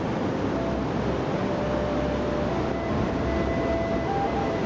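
Swollen river in spring flood rushing through rapids: a steady, even rush of churning water.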